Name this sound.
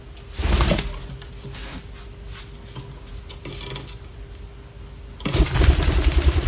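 parakeet wings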